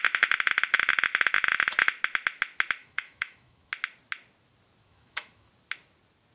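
Mini-Instruments Type 540 scintillation monitor's audio counter clicking, each click a count of detected radiation. The clicks come in a dense, fast stream for about two and a half seconds, then slow to scattered single clicks and stop about five and a half seconds in.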